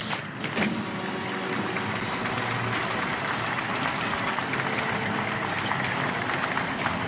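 A few loud, echoing thumps about half a second in, then the steady shuffling noise of a large procession walking along the street.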